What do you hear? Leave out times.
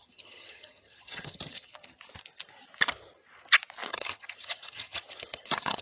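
Plastic wrapping on a DVD case crinkling and tearing as it is pulled off.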